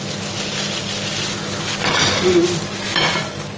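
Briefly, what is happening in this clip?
Rustling and crinkling of disposable plastic gloves and samosa pastry as chicken filling is wrapped, over a steady hiss.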